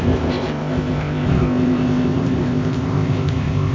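An engine running steadily: a low drone that holds one pitch.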